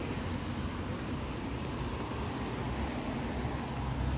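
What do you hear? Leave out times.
Road traffic on a rain-wet street: cars and vans driving past with steady tyre hiss and engine rumble.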